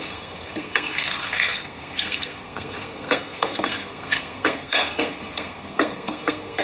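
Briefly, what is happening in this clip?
Steel spoon scraping and clinking irregularly against a stainless steel kadhai while stirring wheat flour roasting in ghee.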